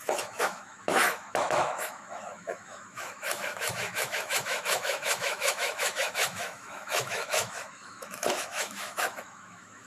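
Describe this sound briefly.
Chef's knife slicing green bell pepper (capsicum) into thin julienne strips on a cutting board.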